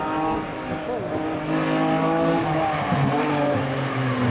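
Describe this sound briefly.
Competition car engines revving hard on a hillclimb, the pitch climbing through the gears and dropping off for corners again and again. A Peugeot 208 rally car comes first.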